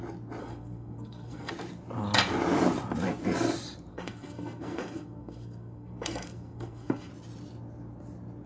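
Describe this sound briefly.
Opened plastic massager unit being handled and shifted on a workbench.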